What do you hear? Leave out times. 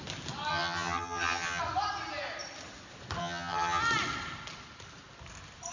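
Basketballs bouncing on a gym floor and players' shoes on the court during a basketball game, with players and spectators shouting, echoing in the gym.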